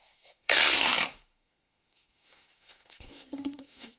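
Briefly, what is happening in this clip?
Toys being handled.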